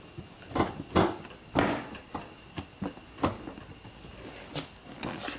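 Plastic front bumper cover of a Honda S2000 being pressed and knocked into place by hand as it is fitted around the headlight: a string of sharp knocks and clicks, the loudest about two seconds in.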